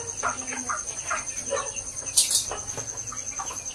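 A flock of broiler chickens clucking, with many short, overlapping calls. A brief rustle comes about two and a half seconds in, over a steady faint high tone.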